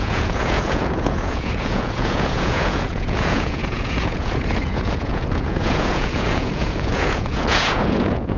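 Wind buffeting a GoPro Hero 4 Silver's microphone during a fast downhill ski run, a loud, steady rumbling rush that swells and eases, mixed with the hiss of skis sliding over snow.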